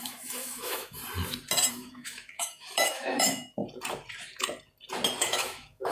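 Metal spoon clinking and scraping against a plate in irregular strokes while food is scooped up.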